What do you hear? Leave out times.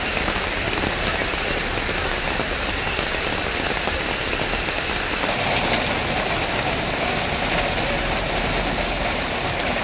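Steady, continuous rain pouring onto a wet road.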